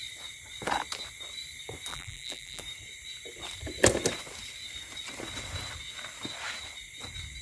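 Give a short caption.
Steady high-pitched chorus of night insects, with footsteps and rustling of someone walking through overgrown weeds and leafy plants.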